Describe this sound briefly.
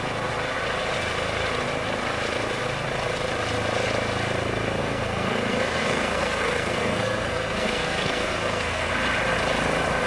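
Eurocopter EC135 police helicopter running on the ground with its main rotor turning: a steady rotor beat and twin-turbine whine.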